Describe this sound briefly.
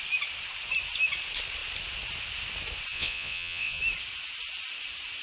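Bald eagle eaglets peeping in short, soft chirps while being fed, over a steady high hiss. A few sharp clicks come through.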